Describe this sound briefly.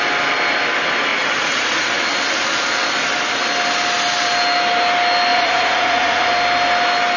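Shark Rocket DuoClean stick vacuum switched on, its motor spinning up quickly and running steadily with a whine over the rush of air.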